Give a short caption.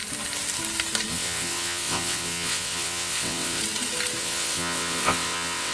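Chopped onion, carrot and celery sizzling in hot avocado oil in a stainless-steel stockpot while a wooden spoon stirs them.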